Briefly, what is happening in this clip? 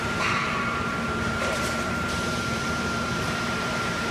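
Automatic wire mesh fence panel welding and bending machine running.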